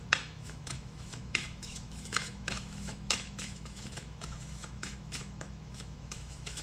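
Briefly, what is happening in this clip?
A deck of Karma Cards being shuffled by hand: a long run of light, irregular clicks and flicks of cards, with a couple of sharper snaps, over a steady low hum.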